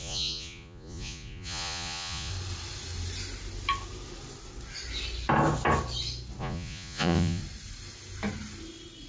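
Thin flour-and-egg batter hissing in a hot crepe pan, starting about a second in. Then come sharp clanks of the pan knocking on the gas stove's grate, around five and seven seconds in, as it is lifted and tilted to spread the batter.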